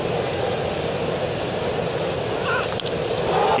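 Steady ballpark crowd murmur, then about three seconds in a single sharp crack of a wooden bat meeting a pitched baseball, hit hard for a home run.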